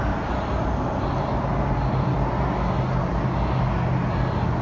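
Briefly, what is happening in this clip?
Steady outdoor background noise: a continuous rumble and hiss.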